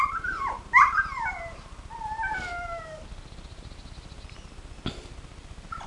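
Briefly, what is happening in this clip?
A dog whining and yelping.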